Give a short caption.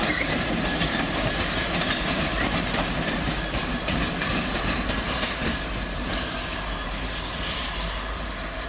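A locomotive-hauled train rolling slowly past over points and rail joints, wheels clicking steadily.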